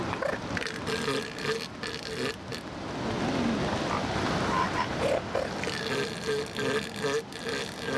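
Northern elephant seals calling during mating, a rapid series of pulsed calls at about four a second, in two bouts, as a bull mounts a female. A steady wash of surf runs underneath.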